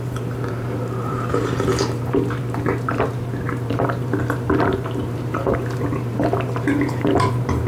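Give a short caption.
A person gulping juice straight from a large bottle, close to the mic.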